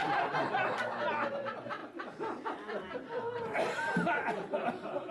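An audience laughing and chuckling, with the speaker laughing along.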